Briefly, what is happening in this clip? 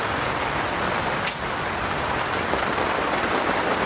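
Steady rain falling on a cotton tent, heard from inside as an even, dense patter.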